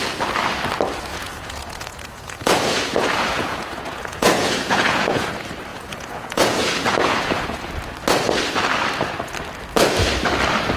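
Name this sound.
firework cake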